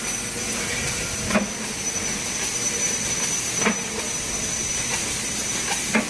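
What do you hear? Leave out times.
DGM folder gluer running.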